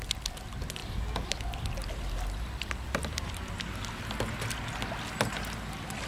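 Double-bladed kayak paddles dipping and splashing in the water, with scattered drips and small clicks, over a steady low rumble.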